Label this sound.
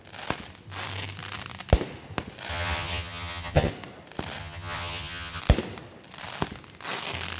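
fireworks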